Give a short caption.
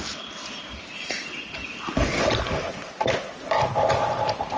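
Hushed, whispered voices in short, broken phrases.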